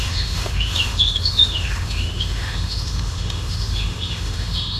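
Small birds chirping and twittering: many short, quick calls that go on throughout, over a steady low rumble.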